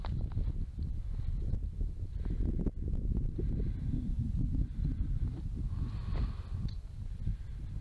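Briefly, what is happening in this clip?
Wind buffeting a handheld camera's microphone, with a hiker's footsteps on a dirt and gravel trail.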